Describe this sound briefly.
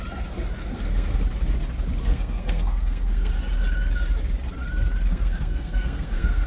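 Delivery truck's engine running at low speed while the truck manoeuvres and turns around, heard from inside the cab as a steady low rumble.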